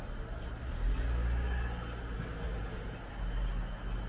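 City bus in motion heard from inside the cabin: a steady low rumble of drive and road noise that swells about a second in.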